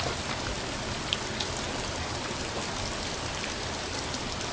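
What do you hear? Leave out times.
Steady rain falling: an even hiss with many individual drops ticking sharply on a surface.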